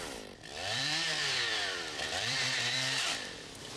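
Chainsaw revving up and back down twice, each rise and fall lasting about a second and a half, as timber is cut.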